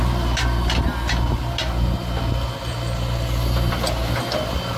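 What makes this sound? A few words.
backhoe loader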